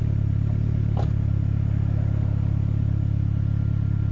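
2002 Saab 9-5 Aero's turbocharged 2.3-litre four-cylinder idling steadily through a sport exhaust, with a light knock about a second in as the driver's door shuts. Near the end the engine starts to rev up.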